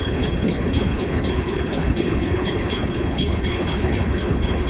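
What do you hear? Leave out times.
Freight train of covered hopper cars rolling past at speed: steady wheel-on-rail noise with fine continuous clicking from the wheels.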